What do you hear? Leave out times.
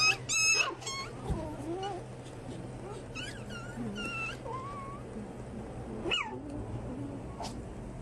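A litter of young puppies whining and yipping, with many short, high squeaky cries overlapping.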